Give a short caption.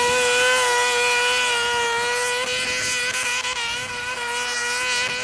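A modified lawn tractor's engine runs at high revs and a steady, high pitch while pulling a weight sled.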